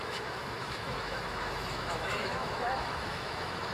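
Street ambience: a steady rumble of passing traffic mixed with the indistinct chatter of several people close by.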